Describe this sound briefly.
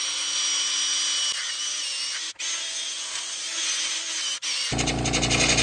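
A spinning wood-and-resin piece on a wood lathe being sanded by hand: a steady hiss with a thin, even whine.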